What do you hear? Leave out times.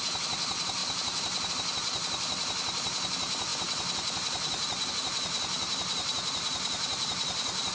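Cordless drill spinning over an old Villiers two-stroke lawnmower engine at the flywheel: a loud, even motor whine with fast regular pulsing of the engine turning over.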